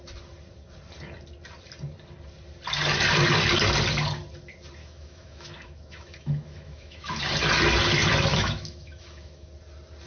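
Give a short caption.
Water gushing and splashing out of a large soaked sponge as it is squeezed by hand into a metal sink.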